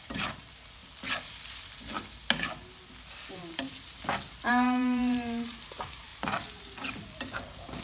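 Pork cubes sizzling in hot oil in a frying pan, stirred with a spoon that scrapes and knocks against the pan at irregular intervals. About four seconds in, a person's voice holds one note for about a second.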